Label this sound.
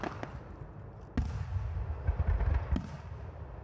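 fireworks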